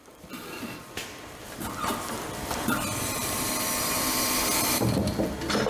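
Manual drum depalletiser being wheeled forward with a loaded drum: a steady rolling, rattling noise from its castors and steel frame, with a few knocks near the end.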